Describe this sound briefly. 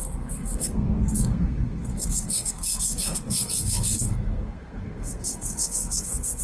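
Charcoal pencil shading on layout paper: runs of rapid, even, scratchy back-and-forth strokes.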